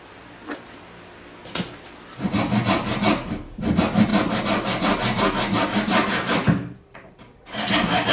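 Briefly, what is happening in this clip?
Handsaw cutting through thin wood.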